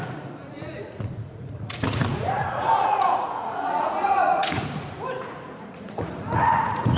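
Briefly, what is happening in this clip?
Kendo bout: sharp cracks and thuds of bamboo shinai strikes and stamping feet on the hall floor, mixed with the fighters' loud kiai shouts.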